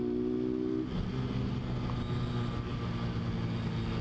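Motorcycle engine running under way with road and wind noise. Its note drops to a lower pitch about a second in, then holds steady.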